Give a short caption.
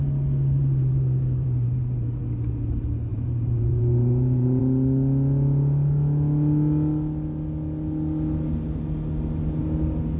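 Honda Prelude's G23 inline-four engine heard from inside the cabin, pulling through mountain bends.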